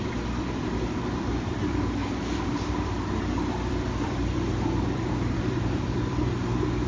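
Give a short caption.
Steady drone of aquarium pumps and circulating water, with a low hum underneath.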